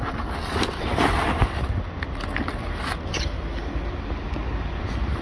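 A kitten chewing dry kibble, irregular small crunches, most of them in the first half, over a steady low rumble.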